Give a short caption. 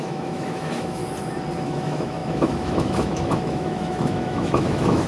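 Inside a Toronto TTC Flexity Outlook streetcar as it moves off from a stop: a steady low hum.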